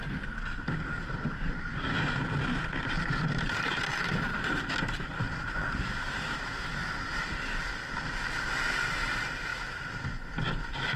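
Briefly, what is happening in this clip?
Ice canoe under way on the icy river: a steady rushing noise of the hull moving through water and ice, with wind on the microphone.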